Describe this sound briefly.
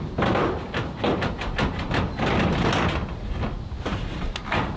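Knocks and clicks of thin steel trim being handled and worked into place around a window on a steel-sided wall.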